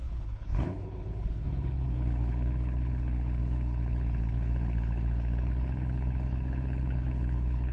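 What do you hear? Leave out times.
BMW M3 E92 V8 engines with modified exhausts idling and being blipped: about ten quick revs that rise sharply and fall back to a steady idle, two of them coming in quick pairs.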